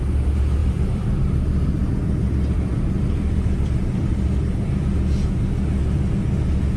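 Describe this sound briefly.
1928 Ford Trimotor's three radial engines running at taxi power, heard from inside the cabin as a loud, low, steady drone with an uneven throb.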